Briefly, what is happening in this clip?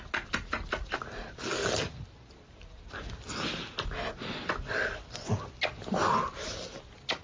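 Repeated kisses.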